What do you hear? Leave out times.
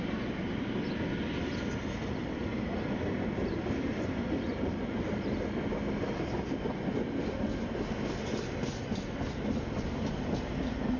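Container freight train's flat wagons rolling past close by: a steady, loud rumble of steel wheels on rail with a running clatter of clicks as the wheels cross rail joints.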